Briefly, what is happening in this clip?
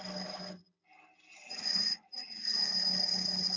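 Woodturning gouge cutting a small bat blank spinning on a wood lathe.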